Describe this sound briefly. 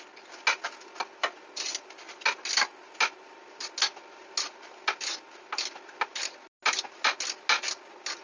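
Hand socket ratchet clicking in short runs, with metallic clicks and knocks of tools on the scooter's frame, as bolts are undone during teardown.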